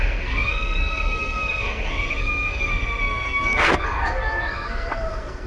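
Siren holding a high tone that dips and swings back up about every second and a half, fading in the second half, with one sharp click a little past the middle.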